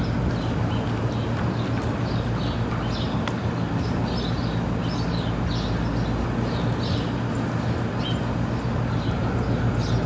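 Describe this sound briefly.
Horses' hooves on the soft sand footing of an indoor arena as several ridden horses walk and trot past, over a steady low hum.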